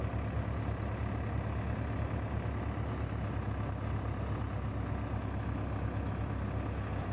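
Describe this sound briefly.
Diesel tractor engine running steadily while driving a paddy thresher, with the engine and the threshing machine running together in an even, unbroken beat.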